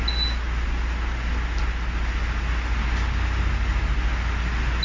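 Two short high beeps from the electric ceramic stove's touch-control panel as its timer is set, one about a third of a second in and one near the end, over a steady low rumble.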